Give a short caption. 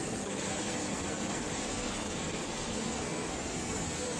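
2008 Trumpf TruPunch 5000 sheet-metal punching machine running: a steady hiss and hum.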